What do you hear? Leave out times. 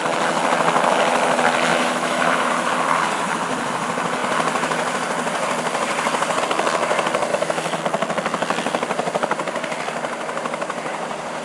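A Bell 206-series turbine helicopter running close by, its turbine whine and rotor blades going steadily.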